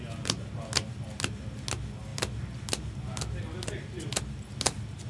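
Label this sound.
card holders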